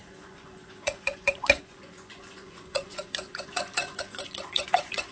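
Wire whisk beating eggs in a ceramic bowl, its wires clicking against the bowl's side: a few clicks about a second in, then a quick, steady run of clicks from about three seconds in.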